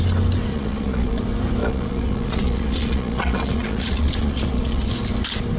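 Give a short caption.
Kitchen handling sounds from a knife and a peeled onion on the work surface: a few sharp clicks.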